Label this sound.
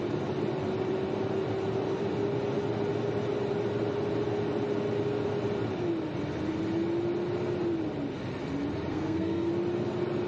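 truck engine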